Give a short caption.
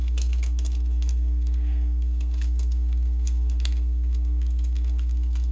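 Computer keyboard typing: scattered runs of key clicks, over a steady low electrical hum.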